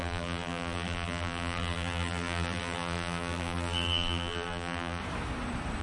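Busy city street ambience: a steady rumble of passing traffic, with indistinct voices and a brief high-pitched tone about four seconds in.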